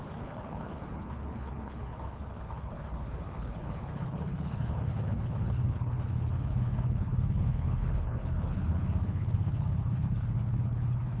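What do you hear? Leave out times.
Road traffic on the road alongside.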